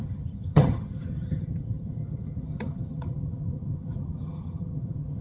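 A door being opened: a sharp knock about half a second in, then two light clicks, over a low steady rumble.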